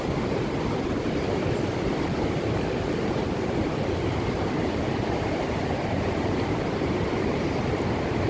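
Steady rushing of heavy floodwater pouring over the spillway, a continuous even roar with no breaks.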